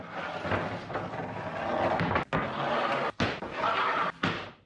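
Rough-sawn red oak boards being slid and set down on a stack on a workbench: a steady scraping rustle of wood on wood with several sharp wooden knocks as boards land, cutting off abruptly near the end.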